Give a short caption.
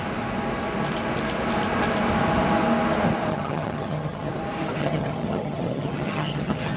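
Electric freight locomotive passing close.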